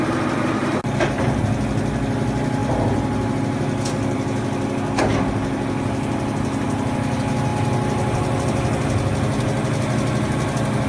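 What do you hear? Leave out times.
Blanchard 18-36 rotary surface grinder from 1962 running under power, a steady electric machine hum.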